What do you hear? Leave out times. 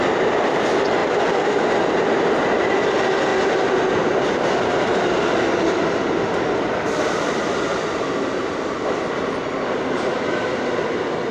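New York City subway trains running through an underground station: a steady loud rumble and clatter of steel wheels on the rails.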